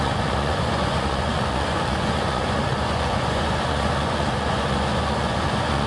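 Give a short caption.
Helicopter turbine and rotor noise heard from aboard in flight: a loud, steady drone with a low hum underneath that does not change.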